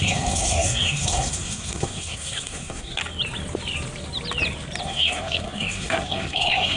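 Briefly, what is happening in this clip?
Two-week-old broiler chicks calling faintly and repeatedly: short falling peeps mixed with softer, lower clucking calls.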